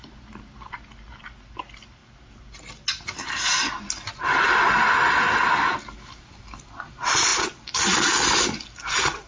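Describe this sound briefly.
Eating instant rice noodles.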